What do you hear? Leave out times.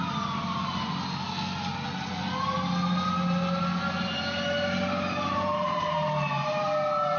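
Several fire engine sirens wailing at once, their pitches rising and falling out of step with one another, over the low hum of truck engines.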